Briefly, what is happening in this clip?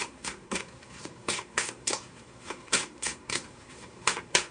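A deck of large tarot cards being shuffled by hand, overhand, with packets lifted off and dropped back onto the deck.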